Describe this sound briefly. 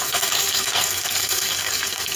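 Chopped garlic, chilli and spices sizzling in a little hot oil in a nonstick pan, with a spatula stirring through them.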